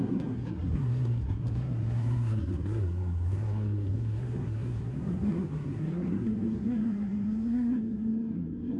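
Rally vehicle's engine pulling hard at low revs, then revving up steadily from about halfway and holding the higher pitch.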